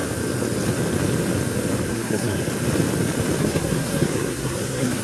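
2008 BMW R1200R riding at a steady cruise on a hard-packed gravel road: its boxer-twin engine running evenly under steady road and wind noise.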